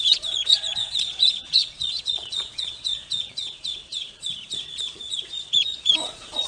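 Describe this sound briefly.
A crowd of newly hatched ducklings peeping.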